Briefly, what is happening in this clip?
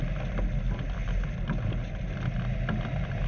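Steady wind rush and low rumble of the airflow over a wing-mounted GoPro on a hang glider in flight.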